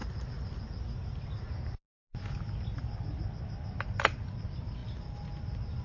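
Insects trill steadily with a high, evenly pulsing note over a constant low rumble. About two-thirds of the way through come a couple of sharp clicks and one loud snap. The sound cuts out briefly a little before the middle.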